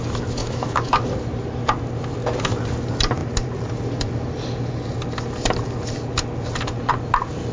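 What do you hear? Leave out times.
Ratcheting torque wrench snugging bolts to 5 foot-pounds in a first tightening pass: scattered metallic ratchet clicks and short bursts of clicking at irregular intervals.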